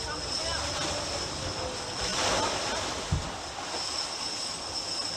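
Boat under way: engine hum with wake water rushing past the stern and wind on the microphone, swelling about two seconds in. A single knock about three seconds in.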